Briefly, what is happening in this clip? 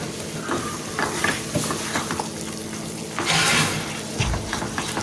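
A spatula stirring and scraping thick masala paste as it fries and sizzles in oil in a non-stick kadhai.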